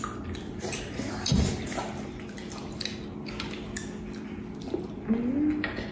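Cooked mussel shells clicking and scraping as they are pried open by hand, with small wet squishing sounds of the meat being pulled out and chewed. A thump about one and a half seconds in, and a brief rising hum near the end.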